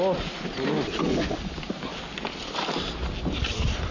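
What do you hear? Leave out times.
Several people talking and calling out, not close to the microphone, with a few sharp knocks of mountain bikes being handled.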